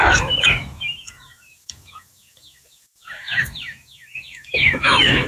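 Birds chirping: a quick run of short, falling notes. Two louder bursts of noise come at the start and near the end.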